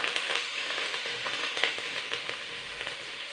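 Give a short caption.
Chopped ginger and green chillies sizzling in hot mustard oil with cumin seeds and bay leaves, as a spoon stirs and scrapes the metal pot with small clicks.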